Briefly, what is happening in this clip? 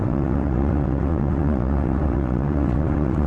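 Steady roar of an airliner's jet engines and airflow heard from inside the cabin during the climb after takeoff, with a faint high whine that comes and goes.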